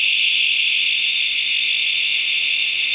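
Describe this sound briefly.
Fire alarm horn on an older Cerberus Pyrotronics system, sounding during a system test.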